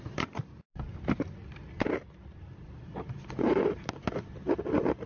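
A plastic jug being set down and shifted on the floor: scattered knocks and clicks, with short scraping bursts about three and a half and four and a half seconds in.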